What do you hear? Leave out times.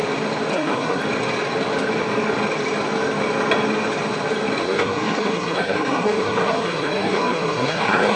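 Commercial stand mixer running steadily, its motor and gears making a constant hum as the dough hook kneads bread dough in a steel bowl.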